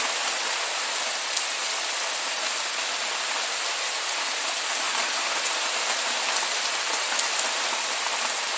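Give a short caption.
Heavy rain falling steadily: an even, unbroken hiss with no thunder.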